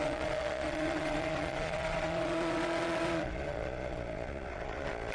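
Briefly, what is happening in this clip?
1984 Porsche 911's air-cooled flat-six engine at racing speed, heard from inside the car's cabin.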